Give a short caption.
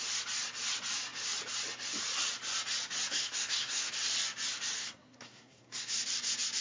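Dried drywall joint compound being hand-sanded with a sanding block.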